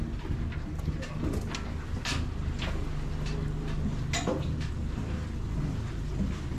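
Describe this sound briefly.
Small aluminium glass-bottom boat's engine idling with a steady low hum, with footsteps and several sharp knocks on the metal deck and rails.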